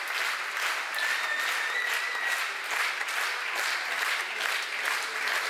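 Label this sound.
applause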